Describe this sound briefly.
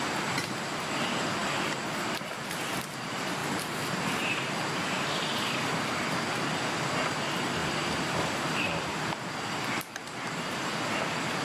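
Steady rushing of a river or stream.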